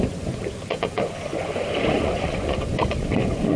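Small boat rocking in the waves: water slapping against the hull, about eight sharp splashes or knocks over a steady low rumble.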